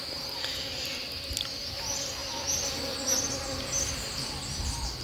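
Steady high-pitched trill of insects, cricket-like, with a faint lower steady hum. A few faint high chirps come about two to four seconds in.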